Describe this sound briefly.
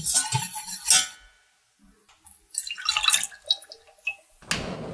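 Spatula scraping and tapping cocoa powder through a wire-mesh sieve against a stainless steel saucepan: a quick run of scrapes and metal taps, two of them sharper and louder.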